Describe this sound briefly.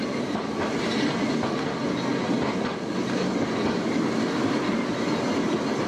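1930s vintage tramcar running along street rails: a steady rumble and rattle of the car with wheels clacking over the track.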